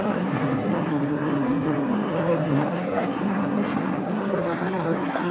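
Pure stock dirt-track race cars' engines running together in a steady, continuous drone.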